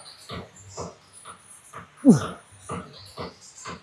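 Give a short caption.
A man grunting with effort on each rep of a cable chest pull.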